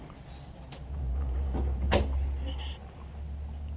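Wooden cabinet doors being opened and shut, with two sharp clicks about one and two seconds in, over a low rumble that swells in the middle.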